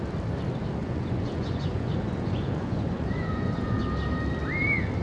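Outdoor city-park ambience: a steady low rumble of distant traffic with faint, brief small-bird chirps. About three seconds in, a clear whistle-like two-tone sound holds level for about a second and a half, then jumps up in a short rise and fall, the loudest moment.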